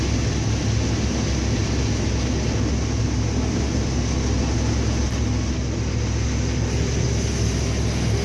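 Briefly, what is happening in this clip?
New Holland TR88 combine running through corn, heard from inside its cab.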